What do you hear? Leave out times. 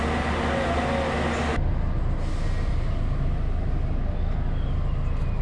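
Bus engine idling close by, a steady hum with several pitched tones.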